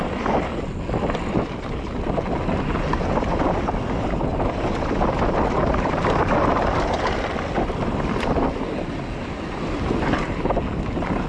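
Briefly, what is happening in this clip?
Mountain bike riding down a dirt trail: wind rushing over the microphone, with tyres rolling over the ground and a steady run of clicks and knocks from the bike rattling over bumps.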